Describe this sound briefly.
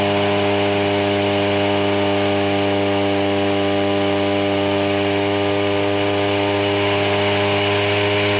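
The DA-100 twin-cylinder two-stroke petrol engine of a 40% scale RC Super Cub float plane running steadily at cruise throttle in flight, with the drone of its spinning propeller, close to an onboard camera.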